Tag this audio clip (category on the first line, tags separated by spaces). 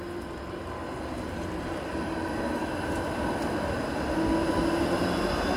Sound effects > Vehicles
rain tampere tram